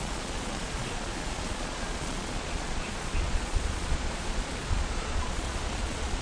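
Steady rushing outdoor noise, with low rumbling swells about three and five seconds in.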